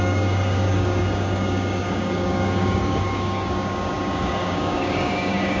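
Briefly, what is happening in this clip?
York screw chiller with a variable speed drive running: a steady deep hum with many fine, steady whining tones above it. The deep hum eases and swells a few times.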